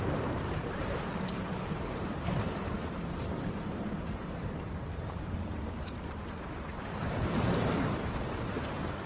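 Sea surf washing on the shore, with wind rumbling on the microphone; a wave swells louder about seven and a half seconds in.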